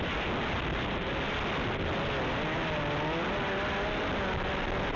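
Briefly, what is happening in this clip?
Snowmobile engine running loud while under way.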